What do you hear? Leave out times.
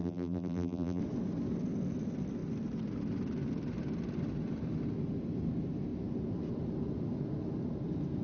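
Jet airliner engines at takeoff power, heard from inside the cabin: a loud, steady, deep rumble through the takeoff roll and climb-out.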